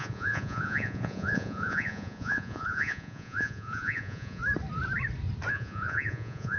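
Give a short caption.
A bird's short two-note whistled call.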